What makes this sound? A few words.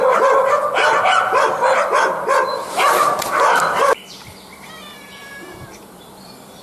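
dog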